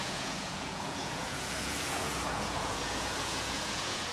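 Steady hiss of traffic on a wet street: tyres on wet road, swelling a little and easing.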